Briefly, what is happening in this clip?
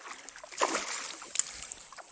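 A hooked traíra (trahira) thrashing and splashing in shallow, weedy water as it is pulled to the bank.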